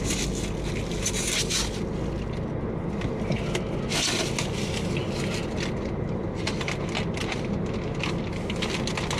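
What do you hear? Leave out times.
Fast-food paper wrappers and packaging being handled.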